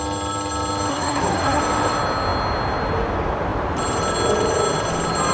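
Telephone ringing: two rings of about two seconds each, with a pause of under two seconds between them, over a steady low hum.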